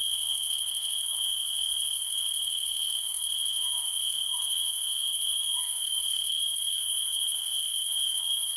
Marsannay-la-Côte, France - NATURE PRAIRIE Insects BG, Locusts, Crickets, Distant Dog Barking, France, LOOP
Marsannay-la-Côte, FRANCE
Combe de Pévenelle
REC: Sony PCM-D100 ORTF